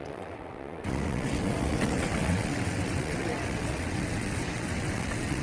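Outdoor street noise that starts abruptly about half a second in: a steady rush of wind on the microphone over traffic rumble, with faint voices of passers-by.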